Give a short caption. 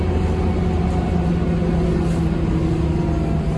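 Scania K230UB bus's 9-litre five-cylinder Scania DC9 diesel engine droning steadily under way, heard from inside the passenger cabin together with road noise.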